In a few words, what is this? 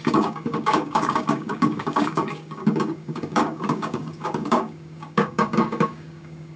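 handling noise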